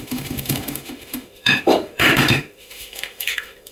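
Metal balloon whisk beating egg into a yeast batter in a glass bowl: a quick run of soft ticks of the wires against the glass, which stops after about a second and a half. Then, around the middle, a few loud clinks of metal on glass.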